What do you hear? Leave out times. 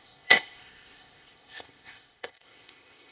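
Cleaver chopping on a thick wooden chopping block.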